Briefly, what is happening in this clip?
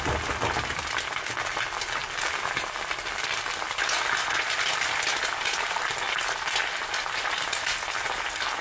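Egg frying in hot oil in a nonstick pan: steady sizzling with many small crackling pops.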